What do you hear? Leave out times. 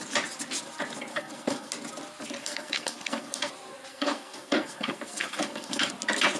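A hand screwdriver driving small screws into the clear plastic drum of a Polyplanter Jr. 2.0 seeder. Irregular light clicks and taps of plastic and metal parts sound as they are handled.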